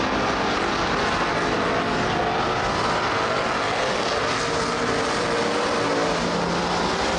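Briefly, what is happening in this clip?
Street stock race car engines running hard on a dirt oval, their pitch rising and falling as the cars go around the track.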